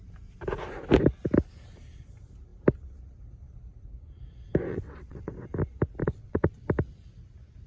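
Low steady rumble with irregular sharp clicks and knocks over it: a cluster about a second in, one near three seconds, and a quick run of about a dozen between five and seven seconds.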